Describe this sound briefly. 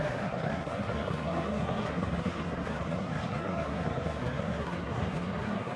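Football stadium crowd noise: a steady din of many voices, with faint wavering tones of fans chanting together.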